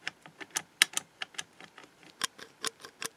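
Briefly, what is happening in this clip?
Hand file rasping across a steel key bit clamped in a bench vise.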